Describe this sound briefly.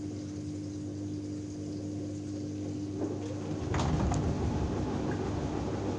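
Front-loading washing machine running with a steady electric hum.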